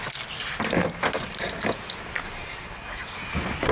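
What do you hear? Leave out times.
Keys jangling in hand with a run of small clicks and knocks.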